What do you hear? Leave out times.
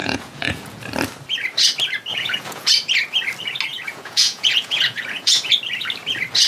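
A string of animal sounds.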